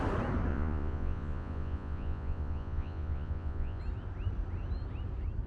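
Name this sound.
car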